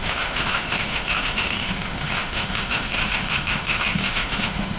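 Small plastic seasoning sachet crinkling as it is handled and emptied into a pot: a quick, uneven run of crackles that stops near the end.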